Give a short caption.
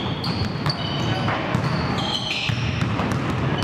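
Basketballs bouncing on a hardwood gym floor as several players dribble, with frequent short high-pitched sneaker squeaks on the court.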